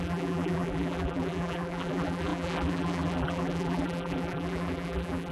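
Sea surf washing steadily against the rocks of a stone breakwater, with wind buffeting the microphone.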